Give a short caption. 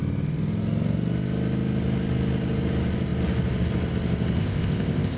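Ducati Streetfighter V4S's V4 engine running at low revs while cruising.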